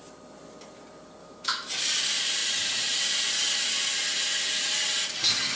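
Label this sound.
robot motor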